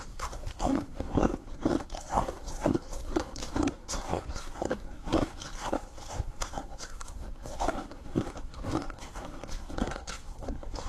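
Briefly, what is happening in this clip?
Close-up biting and chewing of freezer frost chunks: continuous crunching of soft, snowy ice scraped from a freezer.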